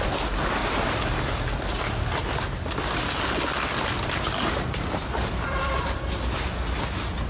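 Rustling and light movement among plants, with one short pitched bird call about five and a half seconds in.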